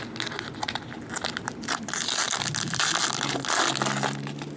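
Foil wrapper of a Select hockey card pack being torn open and crinkled by hand, in quick crackling bursts that are busiest from about two to four seconds in.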